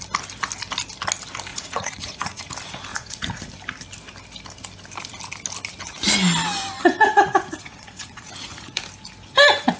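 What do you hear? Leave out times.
Chow chow licking Greek yogurt off a torn lid, a run of small wet licking and smacking clicks.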